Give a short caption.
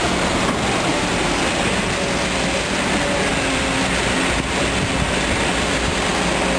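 Kobelco SK200 hydraulic excavator's diesel engine running steadily under load as it digs and loads, its pitch rising and falling a little as the hydraulics work.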